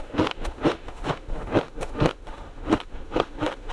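Crushed shaved ice being chewed and crunched between the teeth: a steady run of crisp crunches, about three a second.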